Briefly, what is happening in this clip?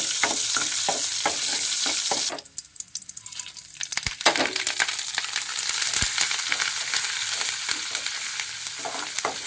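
Hot oil in a metal kadai sizzling as a tempering of dried red chillies, curry leaves, cumin and garlic fries.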